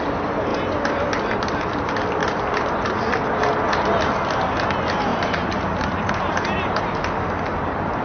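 Ballpark ambience: indistinct voices of spectators and players over a steady rushing outdoor noise, with scattered light clicks.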